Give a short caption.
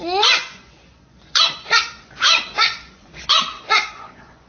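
French bulldog puppy barking: a dozen or so short, high yaps in irregular groups, some in quick pairs.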